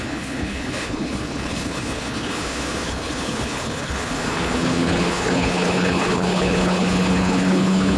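Beechcraft T-34C turboprop running on the ramp. A rushing noise gives way about halfway through to a louder, steady propeller hum with a faint high turbine whine above it.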